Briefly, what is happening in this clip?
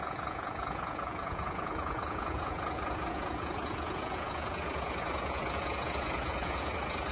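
Scania P230 skip-loader truck's nine-litre five-cylinder diesel engine idling steadily.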